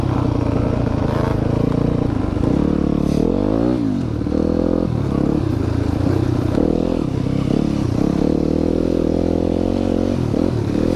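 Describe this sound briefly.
Enduro motorcycle engine under load, its revs rising and falling over and over as the bike is ridden off-road, with a few sharp knocks.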